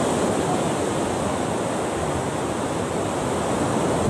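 Steady rush of sea surf and wind along the shore.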